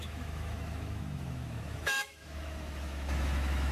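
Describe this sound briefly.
Hino FM260TI truck's diesel engine running as the truck drives past.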